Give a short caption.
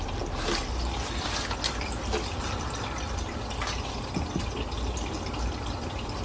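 Aquarium filter faintly trickling into the tank water, steady, with a few small drips.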